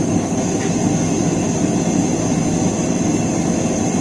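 Gas forge's propane burner running, a steady, even rushing noise.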